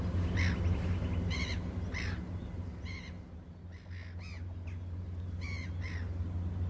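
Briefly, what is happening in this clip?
Crows cawing again and again over a steady low engine drone from a tug's diesel. The drone is the loudest sound.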